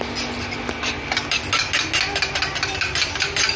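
Eggs being beaten with a spoon in a small stainless-steel bowl: a knock right at the start, then from about one and a half seconds in, quick metal clinks of the spoon against the bowl, about five a second.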